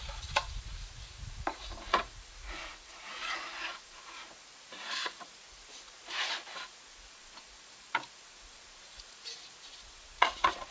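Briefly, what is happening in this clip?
Tableware being set out on a wooden table: white divided plates and dishes set down and slid into place, giving scattered light knocks and clicks with short scrapes on the wood.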